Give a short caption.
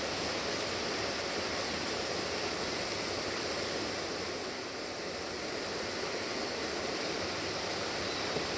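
Waterfall.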